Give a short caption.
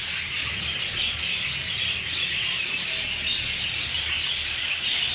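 Continuous chatter of a flock of budgerigars, a dense, even twittering without pause.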